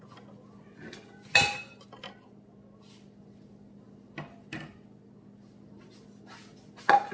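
Dishes and utensils being handled and set down: two loud clinks that ring briefly, about one and a half seconds in and near the end, with a few lighter knocks between.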